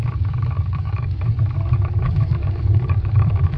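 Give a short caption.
Gusty low rumble of wind buffeting the microphone and tyres running over brick pavers while riding a bicycle.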